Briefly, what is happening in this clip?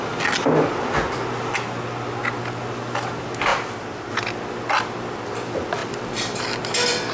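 Scattered light clicks and knocks of utensils and packaging being handled at a food counter.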